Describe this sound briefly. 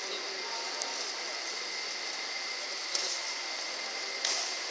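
Badminton rackets hitting a shuttlecock: a few sharp taps.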